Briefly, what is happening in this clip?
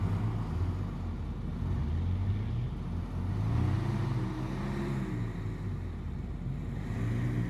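Suzuki Vitara's engine revving hard in several short bursts.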